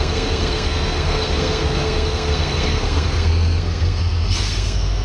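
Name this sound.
diesel locomotive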